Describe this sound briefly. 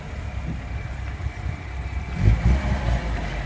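Lada Niva 4x4 engine revving hard while it churns through a mud-and-water rut, wheels spinning and throwing up mud and water. The revs climb and fall a couple of times.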